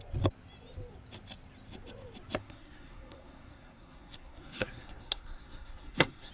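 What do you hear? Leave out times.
Hammer blows on a chisel cutting into wood.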